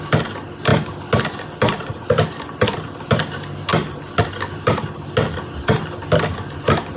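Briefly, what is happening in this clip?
Rod-guided 3000-grit sharpening stones stroked along a Spyderco Rock Salt blade's edge with light pressure.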